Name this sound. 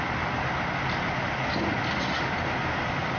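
road traffic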